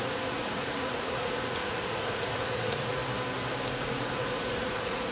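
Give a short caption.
Sheet of paper being folded and creased by hand, with faint, scattered crinkles and crackles over a steady hiss and low electrical hum.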